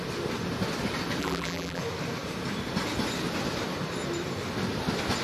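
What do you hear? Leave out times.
Freight train of tank wagons rolling past: a steady rumble of steel wheels on the rails.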